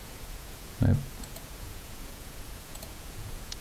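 A few faint, scattered computer mouse clicks in a near-silent room.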